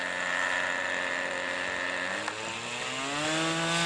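Small engine of a radio-controlled model airplane running in flight with a steady buzz; about three seconds in its pitch climbs and it gets louder. A single sharp click comes just before the rise.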